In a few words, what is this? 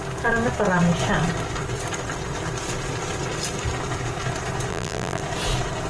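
plastic wrapper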